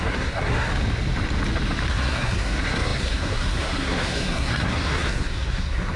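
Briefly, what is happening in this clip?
Wind buffeting the microphone during a fast mountain-bike descent on a Giant Trance X 29, with a constant rattle of small knocks from the bike and tyres over rough dirt trail.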